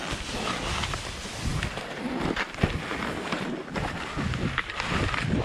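Skis scraping and chattering over firm snow through a run of short, quick turns, with wind rumbling on the head-mounted camera's microphone.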